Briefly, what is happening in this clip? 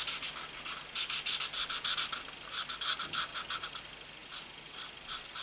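Stampin' Blends alcohol marker nib scratching across cardstock in quick short strokes while colouring in a stamped image.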